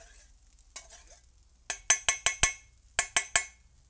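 Stainless steel bowl clinking as cooked onions are scraped and knocked into it. There is a quick run of about five sharp metallic taps about two seconds in, then three more a second later, each ringing briefly.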